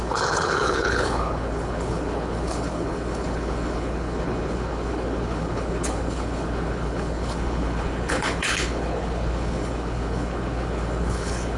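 A shot glass is set down on the table with a sharp click, then a long breathy exhale of about a second after the shot of soju. Near the end comes a quick run of sharp clicks of chopsticks or dishes, over a steady low room hum.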